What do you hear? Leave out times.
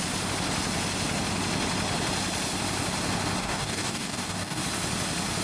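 Road-marking equipment running steadily: an engine drone with a continuous hiss from a gas-fired heat lance burning against the road surface.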